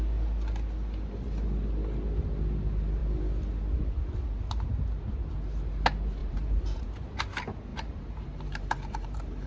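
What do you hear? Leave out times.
Plastic engine cover of a STIHL FS250 brush cutter being jiggled and worked loose by hand.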